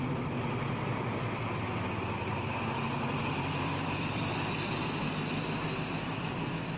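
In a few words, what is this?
diesel locomotive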